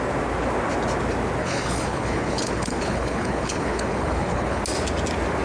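Steady outdoor background hiss with a few light, sharp clicks of climbing gear on the rope and harness: a couple about two and a half seconds in, and a sharper click about four and a half seconds in followed by a few smaller ticks.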